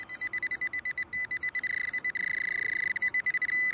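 Metal-detecting pinpointer (Nokta AccuPoint) beeping as it homes on a coin in a dug plug of soil: a high-pitched beep pulsing rapidly, running into an almost steady tone in the middle, then cutting off near the end.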